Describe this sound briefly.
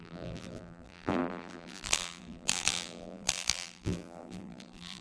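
Hand-handling of a mixer-grinder motor's metal frame and parts and a pair of pliers: irregular sharp clicks and knocks of metal on metal, with rustling between them.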